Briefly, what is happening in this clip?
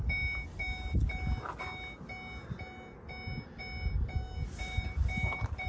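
The Ford E350 cab's warning chime repeats evenly while the driver's door stands open, with a few knocks and rustles from handling in the cab.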